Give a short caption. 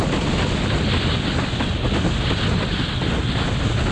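Strong wind rumbling on a small action camera's microphone, with water rushing and splashing under a windsurf board as it sails. The sound is a steady, heavy noise with no breaks.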